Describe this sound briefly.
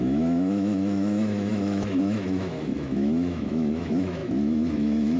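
Two-stroke 300 cc enduro dirt-bike engine under constant throttle changes, the revs rising and falling over and over.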